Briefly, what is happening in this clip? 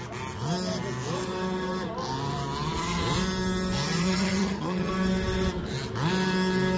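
Small two-stroke petrol engine of a 1/5-scale RC car, running at high revs and repeatedly dropping off and rising again as the throttle is lifted and reopened through the turns.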